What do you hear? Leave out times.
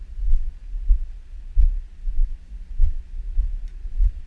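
Wind buffeting the microphone of an onboard camera.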